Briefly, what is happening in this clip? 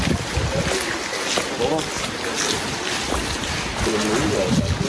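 Wind buffeting the microphone in uneven low gusts, with passers-by's voices in the background.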